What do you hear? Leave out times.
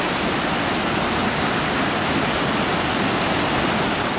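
Waterfall in spate after heavy rain: a loud, steady rush of white water pouring down over rock.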